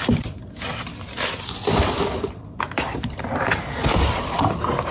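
Unpacking a gift box by hand: paper and ribbon rustling, with a few sharp knocks and taps as the scissors are put down and the box is handled. The loudest knock comes about four seconds in, as the lid is lifted.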